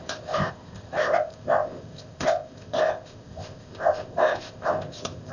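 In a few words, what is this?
dog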